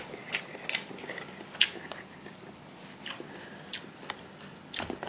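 A person chewing a mouthful of hot instant cup noodles, with scattered short wet clicks from the mouth.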